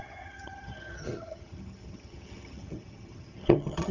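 A rooster crowing faintly once, a call about a second and a half long that falls in pitch at its end. A short knock follows near the end.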